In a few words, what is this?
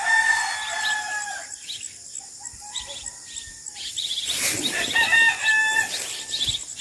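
rooster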